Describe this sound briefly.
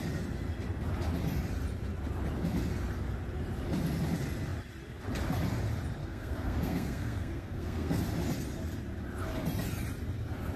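Doublestack intermodal freight cars rolling past close by: a loud, steady rumble of steel wheels on rail with rhythmic clacking.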